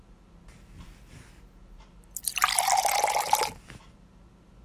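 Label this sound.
pouring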